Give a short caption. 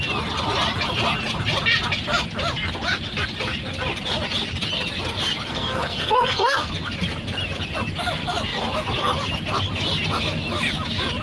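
Egrets calling at the nest.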